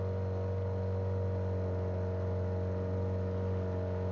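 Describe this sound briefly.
Boat motor running steadily at low speed.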